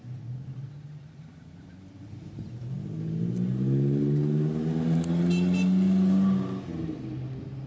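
A car engine idles, then revs up steadily over a few seconds and is held high before dropping back to idle near the end.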